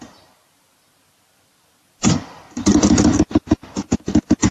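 Computer keyboard being typed on: a single keystroke about two seconds in, then a quick run of a dozen or so keystrokes near the end.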